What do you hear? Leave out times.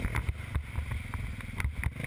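Motocross dirt bike engine running hard, heard close up from a helmet-mounted camera, its pitch rising and falling repeatedly as the rider opens and closes the throttle.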